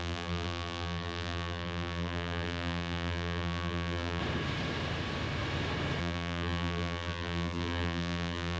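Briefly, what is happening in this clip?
Boat engine running at a steady speed: a constant low hum with a faint steady whine above it and a rush of water and wind.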